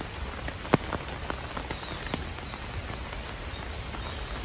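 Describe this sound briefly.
Steady rain falling.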